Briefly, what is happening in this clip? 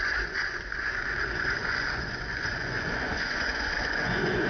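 Skis sliding down a groomed piste, the edges hissing and scraping on packed snow in swooshes that swell and fade with each turn, with wind rumbling on the microphone, heavier in the later part.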